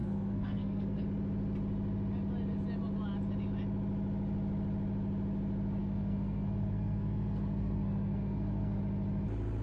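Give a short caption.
A steady low mechanical hum running throughout.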